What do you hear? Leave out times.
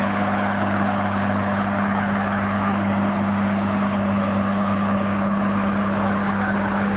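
Diesel engine of a Dynapac single-drum road roller running steadily at constant speed, a continuous hum that barely changes.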